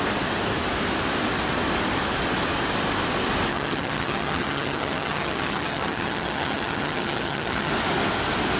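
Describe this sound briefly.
Waterfall.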